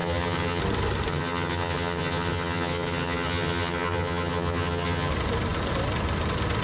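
Kubota PRO688Q rice combine harvester's diesel engine running steadily at close range, an even low drone without change.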